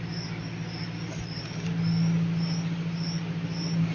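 A cricket chirping steadily, about two chirps a second, over a steady low hum that gets louder about two seconds in. A couple of faint clicks from a spoon stirring spice powder in a steel bowl.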